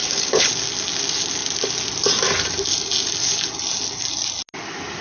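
Polao rice sizzling as it fries in oil in a pot. A metal spoon stirs it and scrapes the pan a few times. The sound drops out briefly near the end and comes back as a quieter sizzle.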